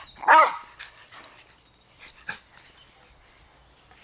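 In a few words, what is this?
dog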